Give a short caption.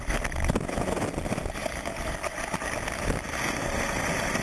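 Skis running over snow, heard through a camera fixed to the ski: a steady rough hiss and rumble with uneven surges as the ski chatters over the surface.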